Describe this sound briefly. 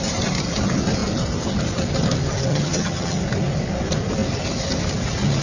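Double-shaft shredder running with a steady low drone and a faint steady hum, while scattered sharp clicks and crackles come from pieces being caught and torn between the hooked cutter discs.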